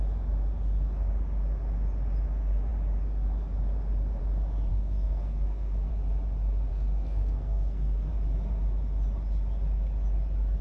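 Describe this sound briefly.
Bangkok Airport Rail Link train running, heard from inside the carriage: a steady, deep rumble with a faint steady hum over it.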